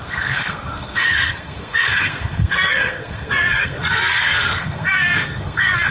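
A crow-family bird cawing in the distance: a faint series of about eight harsh calls, each under a second apart.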